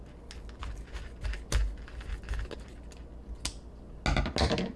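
Plastic pickle pouch crinkling as it is handled and cut open with scissors: a string of small clicks and rustles, then two sharp, loud clicks close together near the end.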